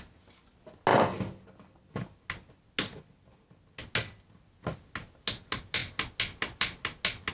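A few short hisses of spray contact cleaner into the radio's volume-control potentiometer, then the control's shaft worked back and forth, its built-in center switch clicking rapidly at about five clicks a second from about halfway through. The shaft is turned to spread the cleaner over the pot's worn track and switch contacts.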